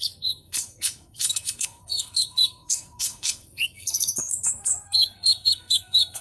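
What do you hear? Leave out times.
Male kolibri ninja (Van Hasselt's sunbird) singing vigorously: a stream of sharp chips and high whistled notes.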